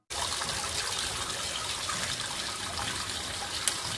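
A thin stream of water pouring and splashing into a hole in a stone floor drain, a steady trickle that starts about a third of a second in. One brief click near the end.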